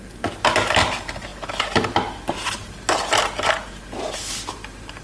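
Hands handling the cardboard packaging of a smartphone box, lifting out a cardboard insert: a string of sharp taps and clicks, then a short softer rustle near the end.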